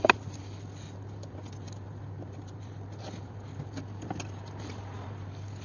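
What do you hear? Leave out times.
Scattered metallic clinks and knocks of hand tools and fittings being worked on the turbocharger.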